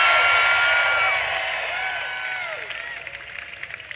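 Crowd applauding and cheering, with a few drawn-out shouts in the first half, dying away steadily toward the end.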